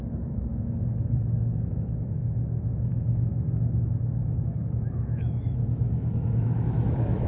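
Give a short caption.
Boat engine running with a steady low drone.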